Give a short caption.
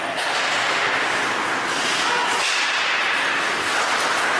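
Ice hockey play in an echoing indoor rink: skate blades scraping and carving the ice, with a few sharp knocks from sticks or the puck.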